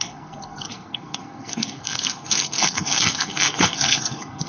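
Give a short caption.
A clear plastic bag crinkling in several bursts as grapes are picked out of it, with close-up biting and chewing of grapes.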